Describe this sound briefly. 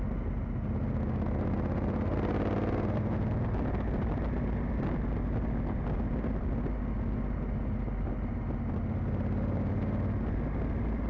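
Honda Africa Twin CRF1000L's parallel-twin engine running through a Beowulf aftermarket exhaust while riding.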